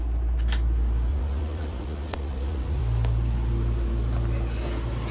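Steady low rumble and hum inside a Meitetsu μSKY limited express train car, with a few faint clicks.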